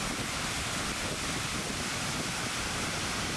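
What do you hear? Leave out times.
Glacier-fed Shdugra waterfall pouring down a rock face and crashing onto boulders: a loud, steady rush of falling water.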